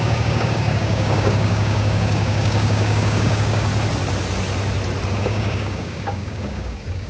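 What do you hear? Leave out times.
Heavy diesel engine of earth-moving equipment running steadily, its pitch stepping a few times.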